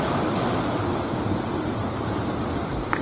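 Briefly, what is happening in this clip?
Ocean surf.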